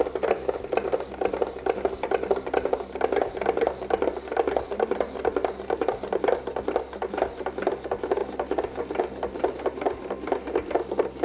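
A hand-cranked spiralizer's blades slice a zucchini into fine noodles as it is turned, giving a steady, rapid, even scraping.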